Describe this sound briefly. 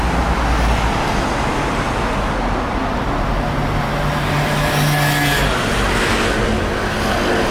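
Road traffic on a city street: a steady hum of passing cars.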